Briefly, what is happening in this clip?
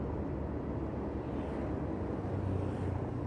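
Motorcycle engine running while riding, with a steady rush of road and wind noise.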